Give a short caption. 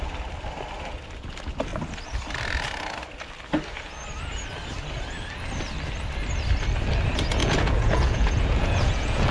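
Mountain bike riding along a dirt trail: a steady rumble of tyre and wind noise, with the bike rattling and knocking sharply over bumps.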